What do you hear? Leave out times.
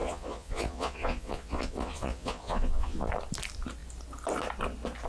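Biting and chewing a fresh-strawberry mocha bun filled with cream and strawberries: a steady run of small crunches and mouth clicks.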